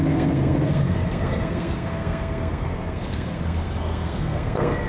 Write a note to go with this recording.
In the temple square, Birds singing, Traffic Sound, Zoom H2n MS+XY